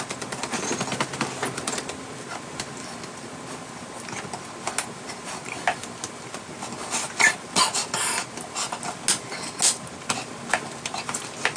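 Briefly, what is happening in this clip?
Scattered sharp clicks and taps against quiet room tone.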